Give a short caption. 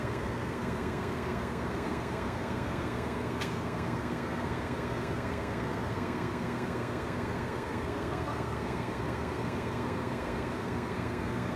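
Ship's engine-room machinery running.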